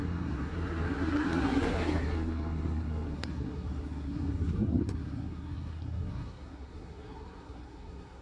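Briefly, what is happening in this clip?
A motor vehicle drives past.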